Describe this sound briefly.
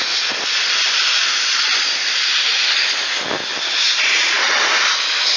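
Compressed air hissing steadily from a blow-gun nozzle, blown into the debris-packed air-filter housing of a chainsaw, with two brief dips as the nozzle is moved.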